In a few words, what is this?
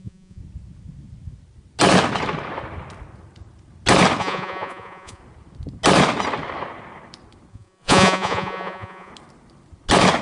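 pistol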